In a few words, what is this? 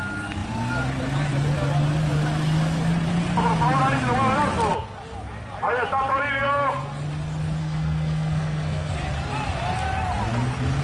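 jeep engine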